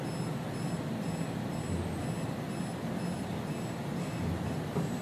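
SK202 ELISA microplate reader running a plate reading: a steady mechanical hum, with a faint high whine pulsing about twice a second and a low swell about every two and a half seconds.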